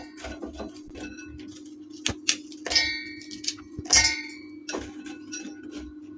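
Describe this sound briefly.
Biscuit pieces broken by hand and dropped into a stainless-steel mixer grinder jar, giving irregular clinks and taps against the metal, some with a short ring. A steady low hum runs underneath.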